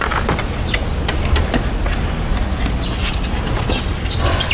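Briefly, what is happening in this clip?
Scattered light knocks, clicks and rustles from a hand-pump oil extractor bottle, its hose and a cloth towel being handled and set down on a tyre, over a steady low rumble.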